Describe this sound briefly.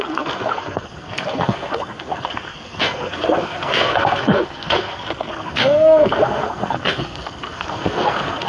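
People wading through thigh-deep water, legs sloshing with repeated irregular splashes.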